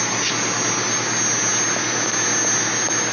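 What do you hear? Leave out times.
Steady hum and hiss of running aquarium equipment.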